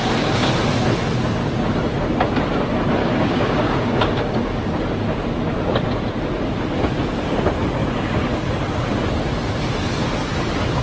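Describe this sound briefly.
Hunslet 0-6-0 saddle-tank steam locomotive and its train running steadily along the track: a continuous rumble of wheels on rail with wind on the microphone, and a few faint clicks.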